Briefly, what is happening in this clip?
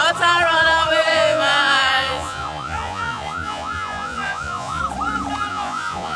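Vehicle siren sounding.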